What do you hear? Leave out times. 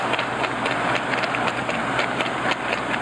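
A trotting horse's shod hooves clicking on tarmac in a steady rhythm, over the continuous engine and road noise of the vehicle it is filmed from.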